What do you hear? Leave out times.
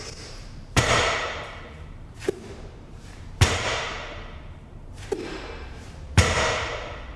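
A barbell loaded to about 220 kg set down on a rubber gym floor on each of six deadlift reps.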